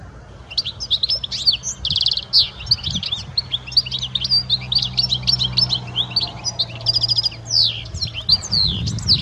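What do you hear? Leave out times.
European goldfinches singing: long runs of rapid, twittering notes, broken by two short pauses.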